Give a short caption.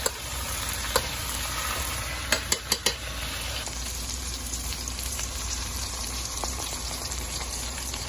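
Steady sizzle of a T-bone steak frying in foaming butter with garlic cloves in a skillet. A utensil moves through the pan, basting, and gives scattered clicks and taps against the pan.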